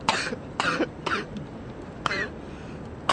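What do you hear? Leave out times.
A man coughing and puffing in about six short, breathy bursts, out of breath from exercise.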